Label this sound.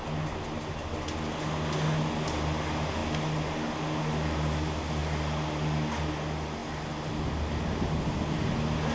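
cable car machinery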